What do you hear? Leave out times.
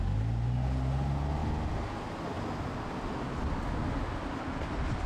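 Car engine and road noise heard from inside a taxi's cabin.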